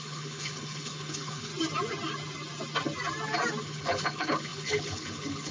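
Rice, chicken and diced vegetables sizzling in a frying pan over a steady low hum, with a cluster of sharp clicks and knocks from about two and a half seconds in.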